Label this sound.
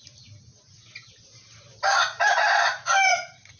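rooster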